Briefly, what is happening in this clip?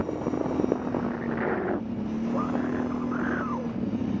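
Kawasaki Brute Force 750 ATV's V-twin engine running steadily while riding, its pitch rising and dipping gently with the throttle.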